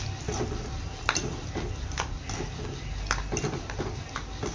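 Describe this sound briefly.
Peanuts deep-frying in hot oil in a steel kadai: a steady sizzle, with several sharp metallic clinks as a wire spider strainer stirs them and knocks against the pan.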